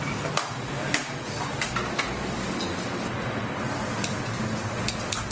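Sharp clicks and clinks of hot stone slabs and metal tongs being handled at a grill, about eight in all and several close together near the end, over a steady hiss.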